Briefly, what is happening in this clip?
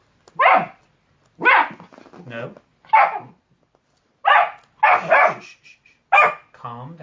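Hungarian Vizsla puppy barking: about fifteen short, sharp barks spread evenly, some coming in quick pairs or threes.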